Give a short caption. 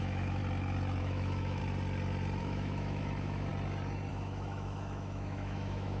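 New Holland 5620 tractor engine running steadily under load as it pulls a super seeder, with the seeder's rotor churning through loose soil.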